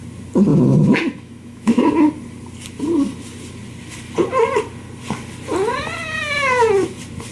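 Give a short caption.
Domestic cat meowing in a series of short calls.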